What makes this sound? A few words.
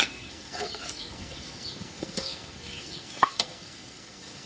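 rooster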